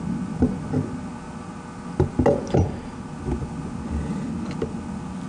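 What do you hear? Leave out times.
Clicks, clinks and knocks of a cast-metal motor end bell being handled and fitted back onto the frame of an antique Century repulsion-start induction motor.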